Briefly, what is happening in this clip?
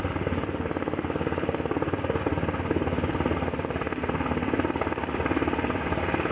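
Sikorsky UH-60L Black Hawk helicopter, with twin General Electric T700 turboshaft engines, flying in and coming low overhead: a fast rotor beat with turbine whine.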